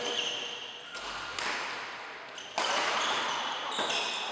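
Badminton rackets striking a shuttlecock in a fast doubles rally: several sharp hits, one every second or so, each ringing on in the echo of a large hall.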